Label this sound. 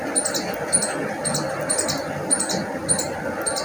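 knitting needles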